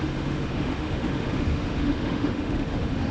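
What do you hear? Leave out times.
A steady low engine hum.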